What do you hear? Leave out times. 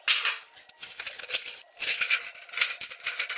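Galvanized sheet-metal ductwork being assembled, played back fast-forward: a drill whining in wavering bursts and sheet metal rattling and clattering. The sound runs in many short segments with abrupt cuts between them.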